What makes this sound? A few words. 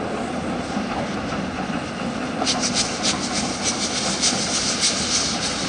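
steam locomotive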